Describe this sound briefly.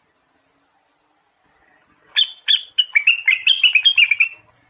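Orange-spotted bulbul singing.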